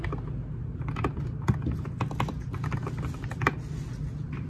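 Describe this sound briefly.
EO87 mechanical keyboard being typed on: a continuous, fast stream of keystrokes from switches fitted with SPRiT Complex 78c springs, mounted on a copper plate with a soft white silicone foam layer. A few keystrokes stand out louder than the rest.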